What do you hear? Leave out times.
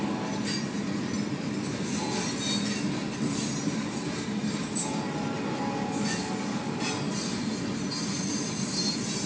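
Freight train's cars rolling past a grade crossing: a steady low rumble from the wheels on the rails, broken by many sharp clicks and brief high metallic squeals from the wheels.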